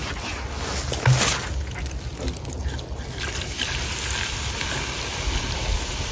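A sharp knock about a second in, then vinegar pouring from a plastic gallon jug into a plastic tub: a steady splashing stream that begins about halfway through and keeps going.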